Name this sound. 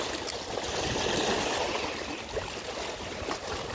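sea waves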